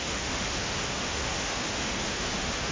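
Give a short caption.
Tall waterfall plunging into its pool: a steady, even rush of falling water.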